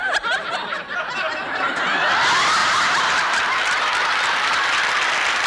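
A man chuckles briefly in the first second. About two seconds in, a studio audience breaks into laughter and applause that holds steady.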